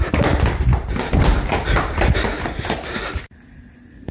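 Footsteps and handling noise as a person walks across a hard tiled floor holding a phone, uneven thumps for about four seconds. Then it drops to quiet, with one small click near the end.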